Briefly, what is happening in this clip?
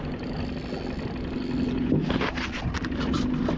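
A small boat's motor running steadily with a low hum under wind and water noise.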